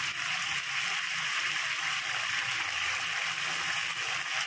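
Dark soy-and-chili sauce simmering in a hot wok: a steady sizzling hiss with bubbling.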